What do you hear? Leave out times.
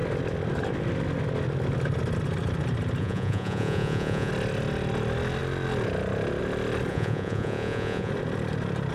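Motorcycle engine running under way, its revs rising and falling several times.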